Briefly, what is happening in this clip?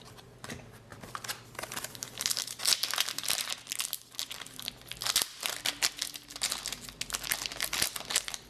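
Shiny plastic wrapper of a basketball card pack being torn open and crinkled by hand.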